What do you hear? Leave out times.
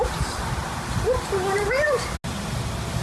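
A dog whining.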